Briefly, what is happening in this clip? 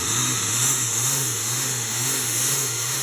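Diesel farm tractor pulling a sled at full throttle.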